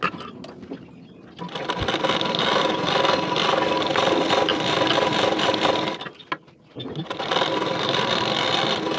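Sewing machine stitching a seam along the edge of a fabric collar. It runs steadily from about one and a half seconds in for some four seconds, stops briefly, then runs again for about two seconds near the end.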